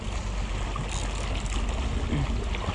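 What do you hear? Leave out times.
A fishing boat's engine running steadily at low speed, a constant low rumble, under a hiss of water and wind.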